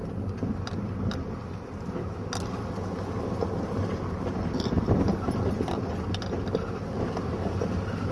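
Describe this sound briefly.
Steady engine and road noise heard from inside a moving car, with a few light clicks and rattles scattered through it.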